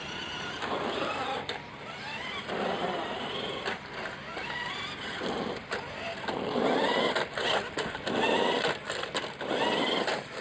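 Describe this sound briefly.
Tamiya Lunch Box RC van's electric motor and gearbox whining, rising and falling in pitch again and again as it speeds up and slows down. A few sharp knocks come through.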